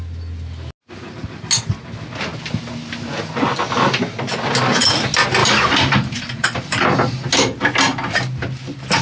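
A low steady hum that cuts off about a second in, then a run of irregular sharp metallic clicks, taps and clinks from spanners working on and against the nuts and bolts of a Yanmar marine diesel engine being tightened by hand.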